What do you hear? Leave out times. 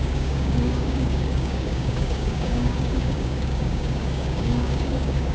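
Inside a Jeep's cabin while driving slowly on wet roads: a steady low engine and road rumble with tyre hiss.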